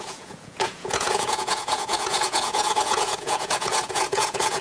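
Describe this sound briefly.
Stiff bristle brush scrubbing a carpet piece lathered with degreaser, in rapid back-and-forth scratchy strokes.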